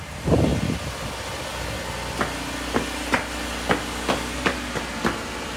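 Steady hum of a car engine idling as it warms up, with a brief low rumble about half a second in and then about eight sharp knocks spread over three seconds.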